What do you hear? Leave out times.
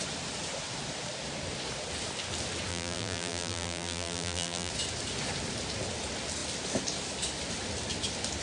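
Heavy rain pouring steadily.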